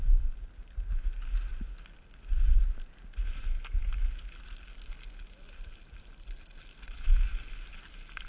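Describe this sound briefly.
Boots sliding and crunching down loose limestone scree, the gravel hissing and rattling with each step.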